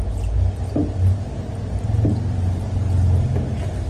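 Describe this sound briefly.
Shower head spraying water into a plastic basin of bathwater, with scattered small splashes and drips as hands rinse a baby monkey; a low steady hum runs underneath.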